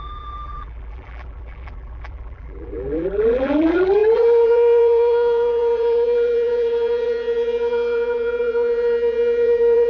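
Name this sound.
siren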